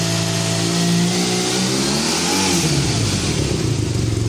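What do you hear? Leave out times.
BMW R nineT Scrambler's 1170 cc boxer twin idling through its twin stacked silencers.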